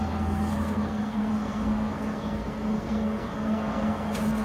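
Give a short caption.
Steady low hum over background noise.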